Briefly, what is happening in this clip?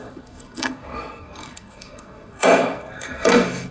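Metal hand tools, side-cutter pliers and a nut driver, knocking and clinking against a sheet-steel generator terminal box and its wire terminals: a few separate sharp knocks.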